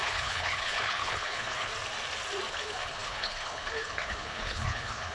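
Ginger-garlic paste frying in hot oil in an aluminium karahi: a faint, steady sizzle.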